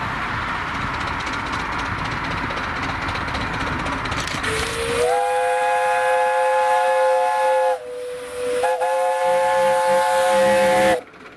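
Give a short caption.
Narrow-gauge steam locomotive approaching with a steady rumble and hiss.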